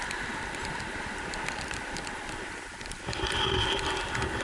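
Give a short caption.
Wind noise on the microphone of a tandem paraglider's boom-mounted action camera in flight: a steady rush with rapid light crackling, and a few sharp knocks.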